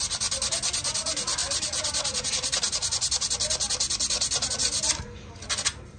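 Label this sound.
sandpaper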